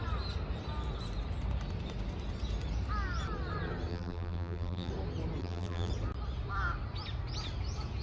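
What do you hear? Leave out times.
Crows cawing and smaller birds chirping, in short calls that come and go with busier stretches, over a steady low background rumble.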